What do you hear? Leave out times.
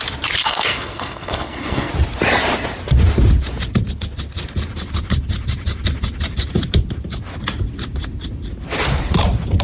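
Handling noises at a wooden workbench.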